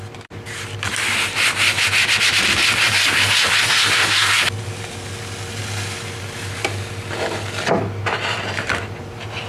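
Printmaking paper being rubbed down hard onto an inked gel printing plate to transfer the paint: quick back-and-forth rubbing strokes, about six or seven a second, that run for nearly four seconds and stop about four and a half seconds in. A brief tap follows near seven and a half seconds in.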